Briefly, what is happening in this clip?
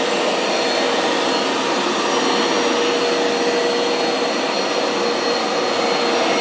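Hoover Power Scrub Deluxe FH50150 carpet washer: a few clicks.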